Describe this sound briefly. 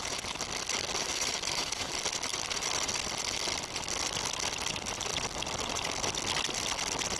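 Mountain bike rolling fast over a dirt and gravel trail.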